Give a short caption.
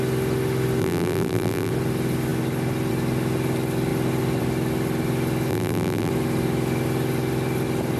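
Small fishing boat's engine running steadily under way.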